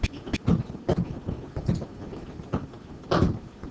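Several faint, scattered computer mouse clicks and small taps, the loudest a little over three seconds in.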